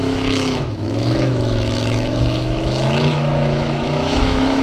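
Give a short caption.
Formula Offroad unlimited-class buggy's engine revving hard, its pitch sweeping up and down again and again as the wheels spin on a steep, loose hillside.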